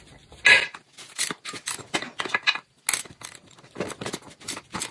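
Hand wrench on a bolt, clicking in short repeated strokes about two to three a second, with one sharper metal clack about a second in, as a nut is worked off the mower's caster wheel bolt.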